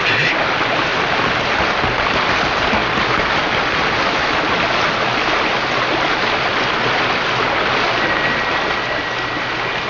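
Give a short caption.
Steady rushing of running water, even and unbroken.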